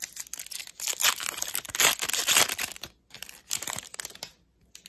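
Foil trading-card pack wrapper crinkling and tearing as it is ripped open and handled, in uneven fits, loudest in the middle, with a short break and stopping about four and a half seconds in.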